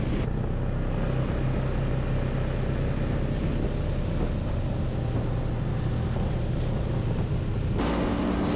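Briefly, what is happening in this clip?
Snowmobile engine running steadily under way, with wind noise on the microphone.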